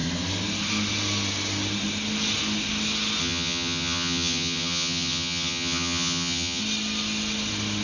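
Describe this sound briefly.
Engine-driven walk-behind concrete floor saw running as it wet-cuts a reinforced concrete slab.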